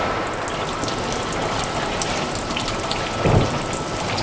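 Pool of transformer mineral oil, lit with a little gasoline, burning with a steady hiss and dense crackling. A low thump comes about three seconds in.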